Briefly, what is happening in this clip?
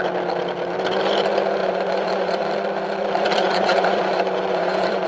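Armattan CNC 355 quadcopter's brushless motors and propellers whining in flight, picked up by a camera riding on the frame.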